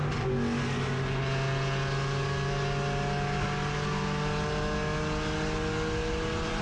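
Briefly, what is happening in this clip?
Mercedes CLA45 AMG's turbocharged four-cylinder engine heard from inside the race car's cabin, accelerating under load.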